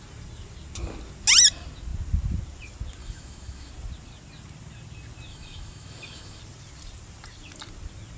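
Baby monkey giving one short, high squeal that rises in pitch about one and a half seconds in. Low handling thuds follow, and more come near the end.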